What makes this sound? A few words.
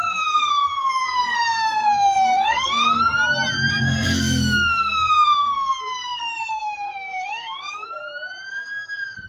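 siren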